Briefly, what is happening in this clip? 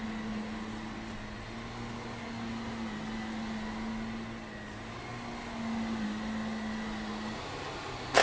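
Shark upright vacuum cleaner running steadily on carpet, a constant motor hum with a higher whine, as it is pushed back and forth.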